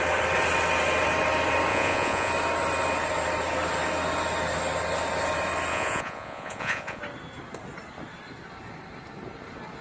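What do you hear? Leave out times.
ROPA self-propelled sugar beet harvester running under load, a steady engine drone with a whine from its drives.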